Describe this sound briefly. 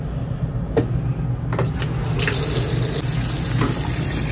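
Top-loading washing machine filling, water rushing steadily into the tub.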